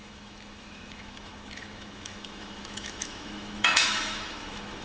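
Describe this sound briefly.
Small metal TIG torch parts being handled and unscrewed.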